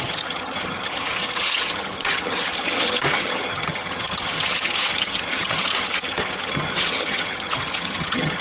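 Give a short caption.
Hands squeezing and kneading balloon stress balls filled with Orbeez water beads and glitter: an uneven squishing and crinkling with many small crackles.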